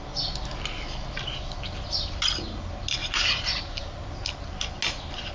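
Metal spoon and fork scraping and clinking against a ceramic plate of rice, with a few sharp clinks among quieter scrapes.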